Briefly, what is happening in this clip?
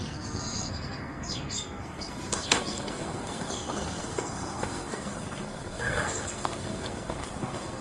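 Birds chirping faintly over a low outdoor background hiss.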